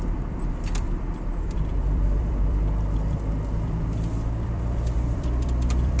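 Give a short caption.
Car driving on an open road, heard from inside the cabin: a steady low rumble of engine and tyres.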